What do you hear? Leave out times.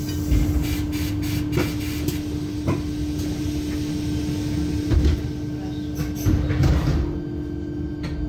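Inside a KAMAZ-6282 electric bus standing at a stop: a steady hum with several knocks and clatters.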